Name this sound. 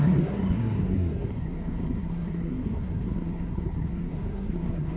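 bus engine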